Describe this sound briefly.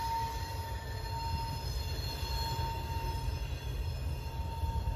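Train rolling past with its wheels squealing: a high, steady squeal that swells and fades over a low rumble.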